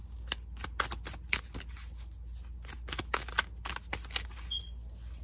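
A deck of tarot cards being shuffled by hand: an irregular run of soft card flicks and slaps.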